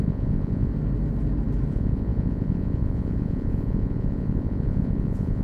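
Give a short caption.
Steady running noise inside the cab of a V/Line VLocity diesel railcar in motion: a low engine and wheel-on-rail rumble, with a few faint clicks.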